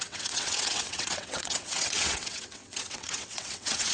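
Thin plastic shopping bag crinkling and rustling as it is handled and a Blu-ray case is pulled out of it, in several bursts, loudest about two seconds in.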